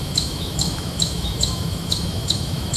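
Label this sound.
insect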